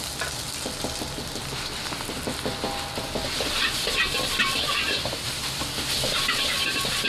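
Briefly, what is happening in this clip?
Beaten egg sizzling in hot oil in a wok, with a metal ladle striking and scraping the pan in sharp ringing clanks.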